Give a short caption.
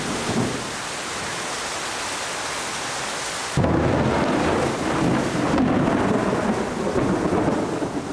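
Thunderstorm.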